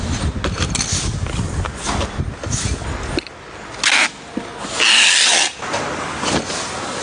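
Steady low factory rumble with small clicks, which stops about halfway through. Then packing tape is pulled off a hand-held tape dispenser and run along a carton seam, giving short screeching tears, the longest lasting about a second.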